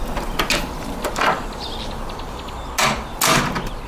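A few sharp clicks and knocks at uneven spacing, faint at first, with the two loudest about half a second apart near the end.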